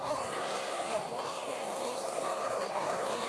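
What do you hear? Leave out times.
Subotech BG1513 1/12-scale RC buggy driving over wet asphalt.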